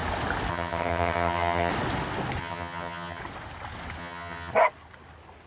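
Small waves washing onto a rocky shore and dogs wading and splashing in the shallows, with wind on the microphone. A single short, sharp sound about five seconds in is the loudest moment.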